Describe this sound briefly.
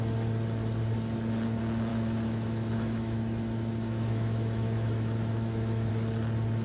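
X-Air microlight's engine and propeller at full takeoff power.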